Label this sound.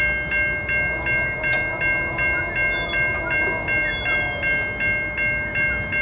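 crossing bell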